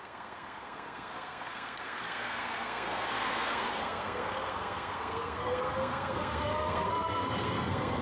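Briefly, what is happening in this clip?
FGV 3800-series tram (Bombardier Flexity Outlook) approaching on its rails and passing close, growing steadily louder.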